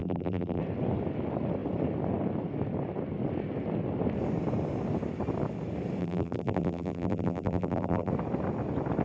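Wind buffeting the microphone of a camera mounted on a moving bicycle: a loud, steady rushing rumble.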